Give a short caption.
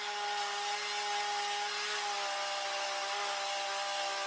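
Small Husqvarna two-stroke chainsaw held at full throttle with a steady high pitch.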